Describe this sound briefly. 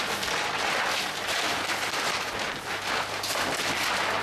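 Thin plastic mattress wrapping crinkling and crackling continuously as it is pulled and pushed by hand.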